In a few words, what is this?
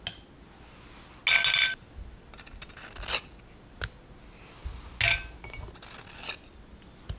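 glass dishes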